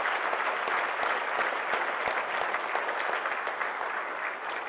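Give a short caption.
Audience applauding steadily.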